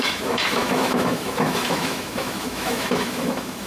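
Parts of a Graco Pack 'n Play Nearby Napper being handled as a pole is worked into its socket: irregular light clicks and knocks, about half a dozen, with fabric rustling.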